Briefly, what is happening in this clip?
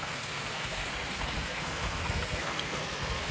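Water pouring steadily from a long row of stone fountain spouts and splashing into stone troughs.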